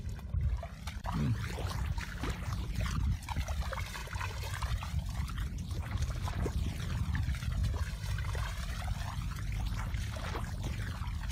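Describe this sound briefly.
Shallow muddy water trickling and splashing as people wade and dig in a flooded ditch, with a few dull low knocks. The whole sound carries a slow, repeating sweeping swish.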